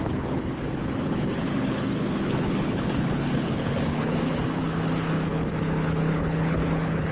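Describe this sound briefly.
Supercharged hot-rod engine running at a steady highway cruise.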